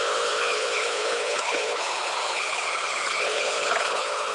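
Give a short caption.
A Huina RC dump truck's small electric drive motor and gearbox whining as it drives, with a steady buzzy whine that stops and restarts several times in short spells as the throttle is let off and reapplied.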